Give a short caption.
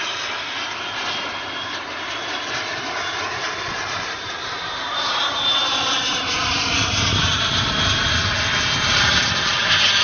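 Model A-4 Skyhawk jet flying past overhead with a high-pitched engine whine.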